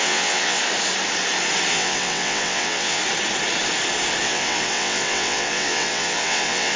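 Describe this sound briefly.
Radio-controlled scale Bell 47 helicopter running, a steady rush of rotor and engine noise with a faint whine that slowly drops in pitch.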